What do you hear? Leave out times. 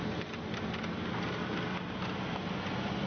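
Steady hum of distant heavy machinery under wind noise.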